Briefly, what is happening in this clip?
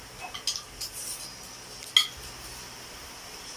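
Spoons and forks clinking and scraping against ceramic plates and bowls as people eat.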